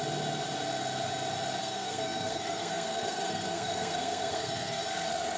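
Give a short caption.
Wabeco F1200 milling machine running steadily with a steady whine, its spindle turning a small drill bit that is drilling bolt holes in a steam-engine valve chest.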